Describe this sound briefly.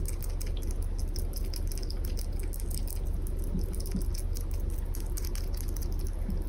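Hedgehog licking and chewing a jelly treat from a squeeze tube: a fast, faint run of small wet clicks.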